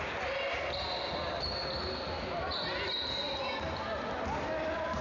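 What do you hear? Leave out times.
Basketball game in a large echoing gym: the ball bouncing, sneakers squeaking on the hardwood court, and players and spectators shouting.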